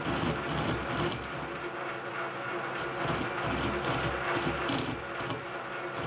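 Lathe turning a welded shaft slowly, at about 133 RPM, while a high-speed steel radius tool bit takes a light, dry interrupted cut across the tops of the weld beads. It is only skimming off the high spots.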